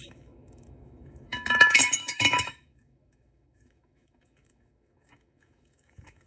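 Glass jar clinking and rattling as it is handled, ringing briefly in two quick bursts about one and a half seconds in, followed by a couple of faint taps near the end.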